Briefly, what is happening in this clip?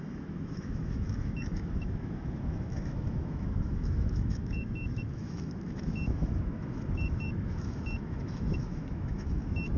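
Handheld metal-detector pinpointer beeping in short high beeps, singly and in quick runs of two to four, as it is probed into a hole in sandy beach gravel.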